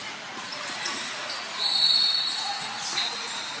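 Basketball game in a large gym: a crowd talking and calling out, with a basketball bouncing on the court. A short high squeak comes about two seconds in.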